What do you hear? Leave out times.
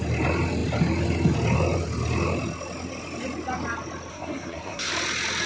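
Diesel engines of a JCB 3DX backhoe loader and a Swaraj 735 FE tractor idling steadily.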